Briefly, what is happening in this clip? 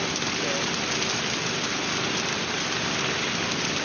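Fire burning on two 275-gallon plastic IBC totes: a steady crackling hiss.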